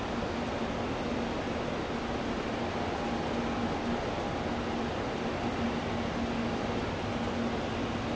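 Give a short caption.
Steady mechanical hum with a constant low tone.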